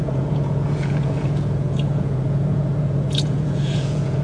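A person sipping and swallowing an iced chai latte through a straw: soft, faint mouth sounds with a few small ticks. A steady low hum runs underneath in the car cabin.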